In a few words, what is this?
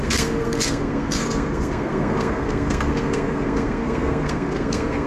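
room noise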